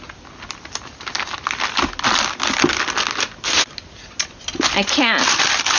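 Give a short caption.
Wrapping paper crinkling and rustling in irregular bursts as it is folded and creased around a gift box.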